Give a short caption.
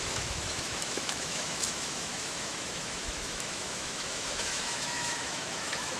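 Leafy plants rustling with small ticks and snaps as greens are picked by hand, over a steady outdoor hiss.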